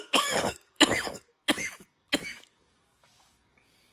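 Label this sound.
cough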